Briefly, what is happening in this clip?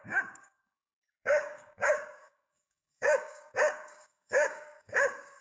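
Cadaver dog barking repeatedly: about twenty sharp barks in quick runs of two to four, with short pauses between the runs.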